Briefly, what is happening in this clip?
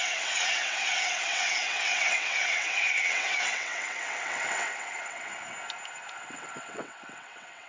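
A train passing at speed through a station.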